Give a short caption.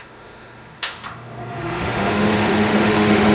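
Rex-Ray X-500 vintage box fan.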